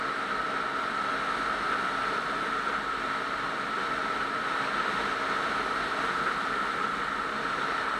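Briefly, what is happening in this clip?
Motorcycle cruising at a steady speed: engine running evenly under heavy wind and road noise, with a steady high whine.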